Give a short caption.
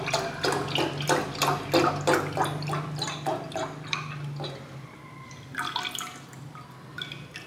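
A saucepan set down on a gas-stove grate with a sharp knock.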